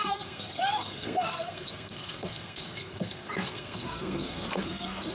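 Pigeon's wings flapping and brushing while it is handled, with scattered sharp knocks, the loudest a little before four and a half seconds in. A steady high chirping repeats about three times a second underneath.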